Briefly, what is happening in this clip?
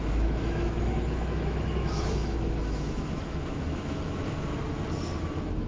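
Scania OmniLink CL94UB city bus heard from inside on the move: a low engine and drivetrain rumble.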